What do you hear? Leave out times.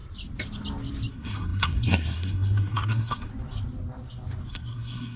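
Scattered light metallic clicks and taps as cam followers are fitted by hand into a Detroit Diesel 2-53 cylinder head, over a steady low hum.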